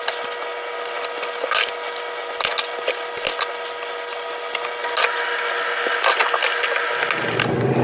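Scattered sharp clicks and clinks, about a dozen at uneven spacing, as the small parts of an antique doctor's bag's rusty metal frame and handle hardware are worked loose by hand and knock against each other and the table. A low steady rumble comes in near the end.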